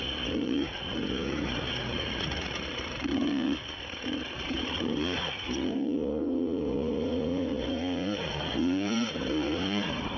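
Dirt bike engine revving up and down over and over, its pitch climbing and dropping as the throttle is worked along the trail. The sound cuts out for an instant near the end.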